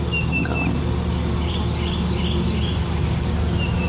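Steady hum of a honey bee colony from an open hive, with a few short bird chirps about half a second in and near the end.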